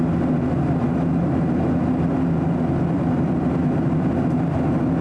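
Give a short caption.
Steady cabin noise inside a Boeing 737-800 in flight: the low drone of its CFM56-7B turbofan engines mixed with the rush of air past the fuselage, even and unchanging throughout.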